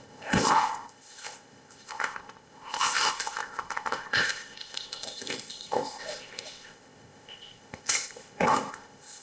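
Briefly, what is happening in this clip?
Small plastic containers handled at close range: sharp clicks and snaps of their lids being pulled open and pressed shut, with a few stretches of dry rustling from glitter being shaken out.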